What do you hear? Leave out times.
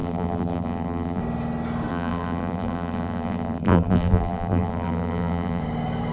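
Nagoya subway 5050-series train heard from inside the car.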